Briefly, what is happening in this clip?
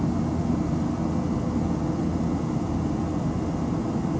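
Steady cabin noise of a Boeing 737-800 in flight, heard from a window seat beside the engine: its CFM56-7B jet engines running evenly, a deep hum with several steady tones over a rushing hiss.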